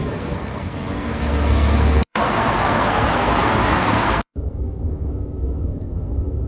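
Background noise in a parking garage at a Supercharger: a low rumble, then a steady broad hiss, then quieter noise with a faint steady tone, each part ending in an abrupt cut to silence.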